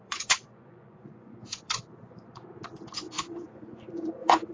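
Sharp clicks from handling the empty Sig P226 pistol and its kydex holster. The clicks come mostly in pairs, four times over the few seconds.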